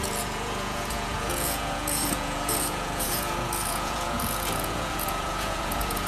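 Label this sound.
fishing reel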